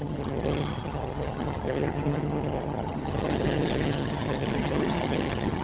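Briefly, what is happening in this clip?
Small waves washing and sloshing over the rocks of a shoreline jetty, with wind buffeting the microphone.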